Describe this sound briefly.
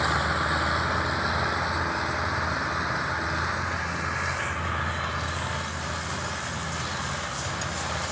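Diesel engines of two Belarus 510 tractors, each a four-cylinder diesel, running hard under heavy load as they pull a loaded trolley out of soft ground.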